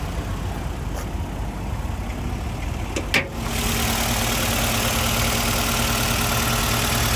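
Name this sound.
car engine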